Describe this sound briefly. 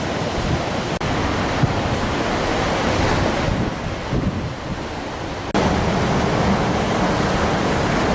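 Cyclone-force wind and driving rain, a loud, steady rush with heavy wind buffeting on the microphone.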